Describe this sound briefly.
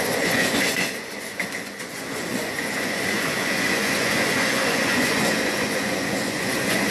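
Twin ALCo diesel locomotives and their passenger coaches passing at speed on the adjacent track.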